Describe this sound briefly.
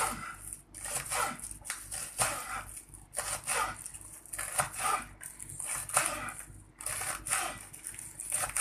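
Kitchen knife chopping a bundle of fresh green onions on a wooden cutting board: quick, crisp cuts in short runs with brief pauses between them, the blade crunching through the stalks and tapping the board.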